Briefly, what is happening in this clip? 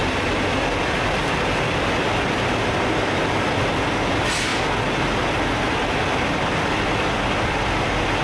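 Heavy diesel truck engine idling, a steady low running sound with a constant hiss over it.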